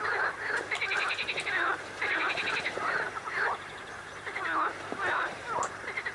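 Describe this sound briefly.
A chorus of frogs croaking.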